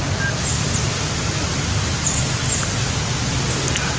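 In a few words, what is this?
ambience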